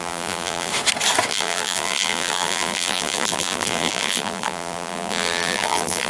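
A tissue rubbing over an action camera's lens and housing right beside its microphone: scratchy rubs and clicks for a few seconds, a short pause, then more rubbing near the end.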